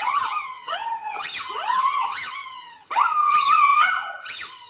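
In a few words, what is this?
squeaky toy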